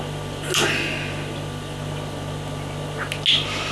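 Short mouth clicks and lip smacks while tasting beer: one about a second in and a louder pair near the end, over a steady low hum in a quiet room.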